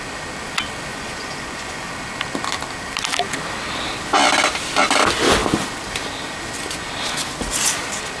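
Paper crackling and rustling as an origami paper crane is picked up and handled. It is preceded by a few sharp clicks, and the loudest crackle comes about four and a half seconds in.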